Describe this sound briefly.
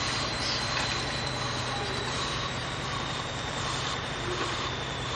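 RTG RG19T piling rig's vibratory hammer driving a steel sheet pile.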